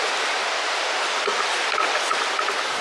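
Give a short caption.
Steady outdoor wind hiss while walking through dry grass and saw palmetto.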